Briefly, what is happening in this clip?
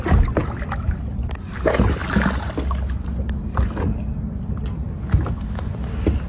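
A hooked largemouth bass being fought and landed in a fishing boat: scattered short knocks and splashes over a steady low hum.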